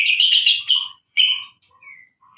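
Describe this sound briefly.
White-rumped shama singing loudly.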